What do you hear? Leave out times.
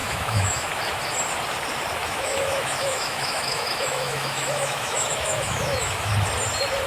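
Flood-swollen river rushing steadily.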